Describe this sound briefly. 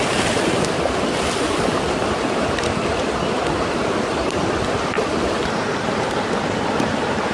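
Steady rush of a shallow rocky stream.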